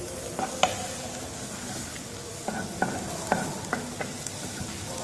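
Wooden spoon stirring chopped onion and garlic sweating in butter in a nonstick pan. There is a faint steady sizzle, and the spoon knocks sharply against the pan about half a second in and several times between about two and a half and four seconds in.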